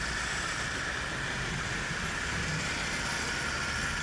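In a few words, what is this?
vehicle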